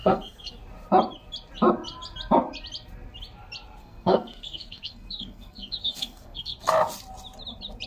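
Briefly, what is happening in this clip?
A brown mother hen clucking over and over to her chicks, in quick runs of short clucks, while the chicks keep up a high, continuous peeping.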